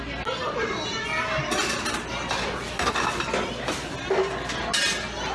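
Busy restaurant din: background voices and children's chatter, with ceramic dishes and chopsticks clinking. A few sharp clinks come in the second half, and the loudest, a ringing one, comes near the end.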